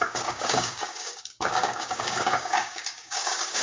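Tissue paper rustling and crinkling in a cardboard gift box while small packaged items are handled, with light clicks and knocks. There is a brief pause about one and a half seconds in.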